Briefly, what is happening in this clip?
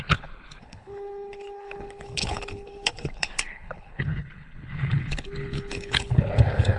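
Underwater handling of a speared fish: clicks, knocks and clanks from the metal spear shaft and fish stringer as the fish is worked onto the stringer.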